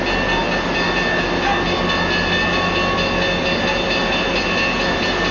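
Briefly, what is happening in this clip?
Locomotives running at a station platform: a steady mechanical hum with several steady tones underneath.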